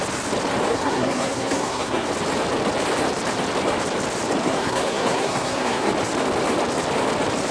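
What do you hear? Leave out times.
Wheels of a moving passenger train running on the rails, heard on board: a steady rushing noise with faint rapid clatter and no change in pace.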